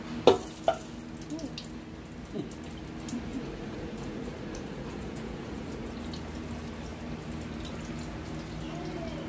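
Chicken deep-frying in a pot of oil: a steady sizzle and bubbling with scattered small crackles over a low hum. Two sharp knocks about half a second apart near the start, the first the loudest sound here.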